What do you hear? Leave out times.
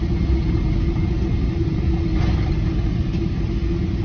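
Boeing 777 cabin noise on the landing rollout: a steady low rumble of the jet engines and the wheels rolling on the runway, with a steady hum running through it.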